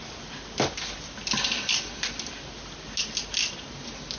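Small plastic clicks and handling noises of an action figure's head being swapped onto a body. There is one sharp click about a second in, then a few scattered lighter clicks and scrapes.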